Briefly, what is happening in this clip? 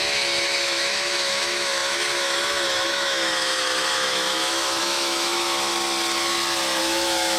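Two-wheel-drive pulling truck's engine running at full throttle while dragging a weight-transfer sled.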